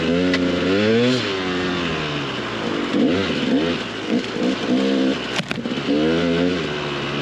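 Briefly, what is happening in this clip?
Dirt bike engine running under load on a rocky trail, its revs rising and falling over and over as the throttle is opened and closed.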